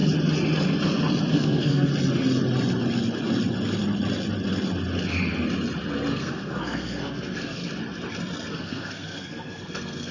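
Steady rumble and low hum of an aerial tramway cabin running along its cables, heard from inside the cabin, fading gradually as the car slows toward the upper terminal.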